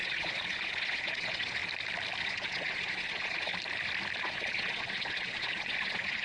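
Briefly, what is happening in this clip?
Water pouring steadily from the open end of a white PVC pipe and splashing into a ditch below.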